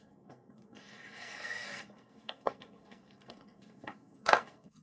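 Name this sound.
cordless drill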